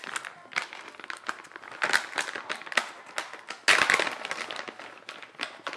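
Plastic bag of marshmallows crinkling as it is handled, in a run of irregular crackles, loudest about four seconds in.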